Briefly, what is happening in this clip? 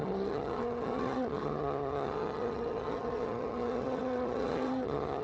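Honda CBR1000RR Fireblade's inline-four engine heard from onboard at speed, with wind noise: the revs fall and rise several times with throttle and gear changes, ease off and hold steady.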